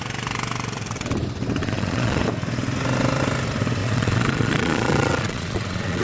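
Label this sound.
ATV engine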